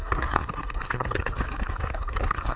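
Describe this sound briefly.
Small outrigger fishing boat's engine running steadily under way, a continuous low drone.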